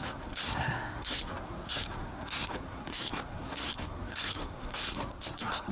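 Socket ratchet wrench clicking through short back-and-forth strokes, a rasping burst roughly every half second or so, as it turns a tool on a motorcycle chain.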